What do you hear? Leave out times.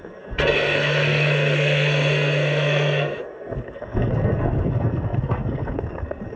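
Scuba diver breathing through a regulator.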